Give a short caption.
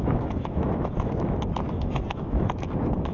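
Fast hoofbeats of horses cantering on a dirt track, a quick run of sharp thuds over a dense, steady rumble of wind buffeting the microphone.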